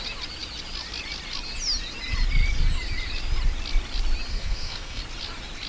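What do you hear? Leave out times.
Many wild birds singing and calling together in a dawn chorus: a busy overlay of short chirps, trills and gliding whistles.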